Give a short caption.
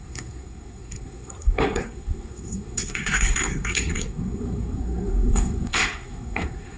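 Small plastic pots of slime add-ins being handled: scattered clicks and taps of plastic.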